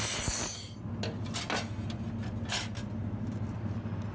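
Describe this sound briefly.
Handheld fiber laser welder welding brass sheet.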